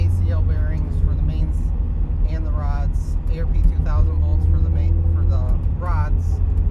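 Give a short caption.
Turbocharged 1.8-litre inline-four of a 1995 Mazda Miata heard from inside the cabin on the road.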